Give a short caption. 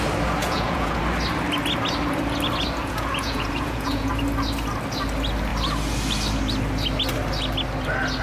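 A brood of Muscovy ducklings peeping constantly, many short, high chirps overlapping, as they swim in a tub of water.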